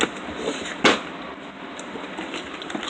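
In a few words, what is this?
slime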